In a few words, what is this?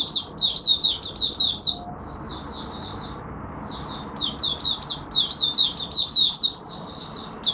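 white-eye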